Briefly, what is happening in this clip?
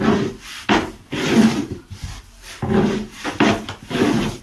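A long, thin wooden rolling pin (oklava) rolling out a large sheet of yufka dough on a round floured wooden board.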